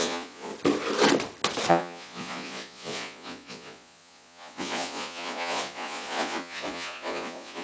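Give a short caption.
A border collie puppy scrabbling at and mouthing a cardboard box: a busy, irregular run of cardboard scraping, crinkling and knocking.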